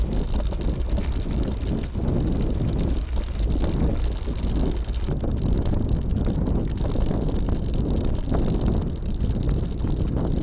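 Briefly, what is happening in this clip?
Mountain bike riding over a stony gravel track: the tyres rumble and rattle over loose stones, with heavy wind buffeting on the microphone.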